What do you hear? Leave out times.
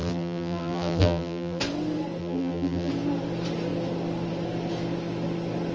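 A steady mechanical hum holding several fixed low tones.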